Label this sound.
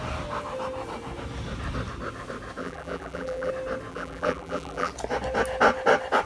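dog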